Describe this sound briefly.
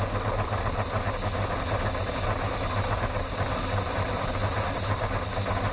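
In-car sound of the MG Lola EX257 sports prototype racing.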